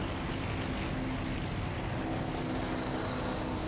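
Steady low engine hum from a motor vehicle, with a faint droning tone that comes through more clearly in the second half.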